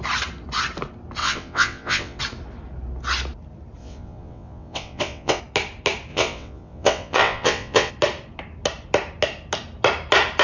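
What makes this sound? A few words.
leather scraping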